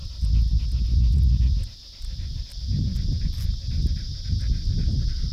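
Steady high-pitched buzz of cicadas singing, under a loud, uneven low rumble that drops away briefly about one and a half seconds in.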